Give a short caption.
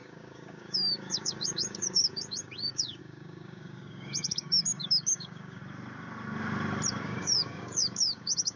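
A caged white-eye (pleci) singing: quick runs of high, sweeping chirps and twitters with short pauses between them, and now and then a briefly held whistle.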